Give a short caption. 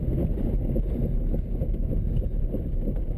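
Engine and road noise inside a ZAZ Tavria's cabin as it drives over rough, muddy ground: a steady low rumble from the engine under load, with small irregular knocks from the body jolting.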